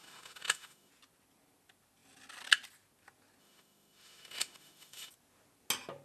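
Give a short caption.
Scissors cutting a paper index card.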